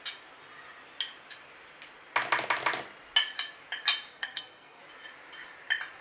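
Metal spoon, table knife and glass dish clinking and scraping as solid ghee is scraped off the spoon into a bowl of flour: a quick run of scrapes about two and a half seconds in, then a series of sharp ringing clinks.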